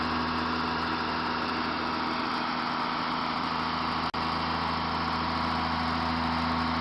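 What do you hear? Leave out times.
Komatsu D65P-8 crawler bulldozer's diesel engine running under load.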